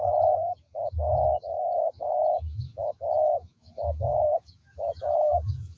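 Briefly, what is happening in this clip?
Spotted doves cooing.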